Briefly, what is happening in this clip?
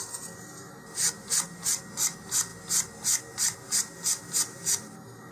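Fine sandpaper on a sanding block rubbed in short back-and-forth strokes along the edge of a wooden model rocket fin, rounding the edge off.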